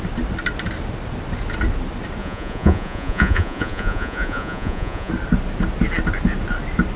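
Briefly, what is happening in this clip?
Irregular clicks and knocks of tools and parts being handled.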